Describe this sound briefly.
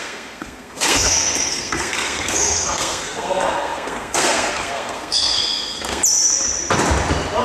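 Badminton rackets striking a shuttlecock in a doubles rally: a run of sharp hits that echo in a large sports hall, mixed with short high squeaks of shoes on the wooden court.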